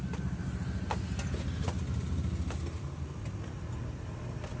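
A small engine idling steadily with a low hum, with scattered sharp clicks and knocks, the loudest about a second in.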